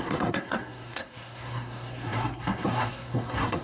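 Hand-held manual can opener and small steel can of tomato paste being handled as the opener is clamped onto the rim: several sharp metal clicks and clanks in the first second, then softer ticks.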